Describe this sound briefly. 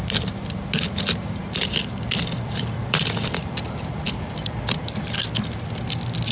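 A steel hand tool clicking, tapping and scraping against a thermite-melted aluminium combination lock and its slag as it is pried apart. Scattered sharp metallic clicks.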